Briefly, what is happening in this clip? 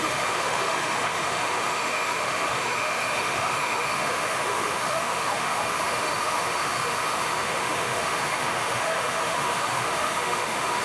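Standing 0-6-0 steam locomotive hissing steam in one loud, unbroken rush.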